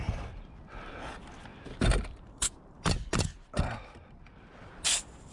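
Pneumatic coil roofing nailer firing a series of sharp shots at uneven intervals, driving nails through metal drip edge at the roof eave.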